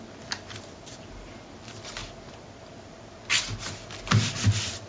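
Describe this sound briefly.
Paper and cardstock being handled, slid and rubbed down on a cutting mat.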